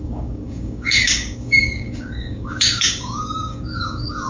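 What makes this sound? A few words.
dog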